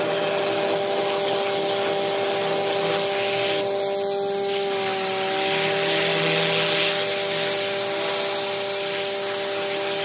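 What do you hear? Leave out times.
Hydro-excavation rig running: a steady mechanical whine from its pump and vacuum machinery under the hiss of a high-pressure water wand blasting into gravel and soil. The whine dips briefly in pitch a couple of times.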